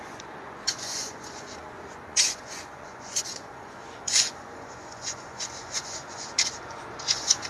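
Scattered short rustles and scrapes of hands or clothing rubbing close to the microphone, over a steady background hiss.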